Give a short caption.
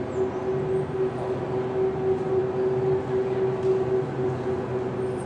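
Steady machine hum holding one strong, constant tone with fainter lower tones beneath it.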